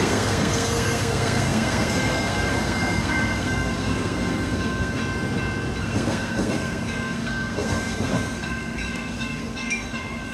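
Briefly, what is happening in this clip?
AMT commuter train of Bombardier bi-level coaches rolling past, its wheels clattering over the rail joints with a steady run of clicks. The level-crossing signal bells ring throughout.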